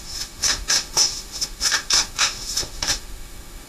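A deck of tarot cards being shuffled by hand: a run of crisp card flicks and snaps, stopping about three seconds in.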